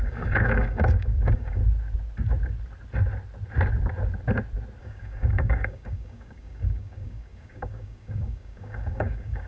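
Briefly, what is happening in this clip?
Water slapping and splashing against a plastic fishing kayak's hull, with knocks on the boat and wind buffeting the microphone.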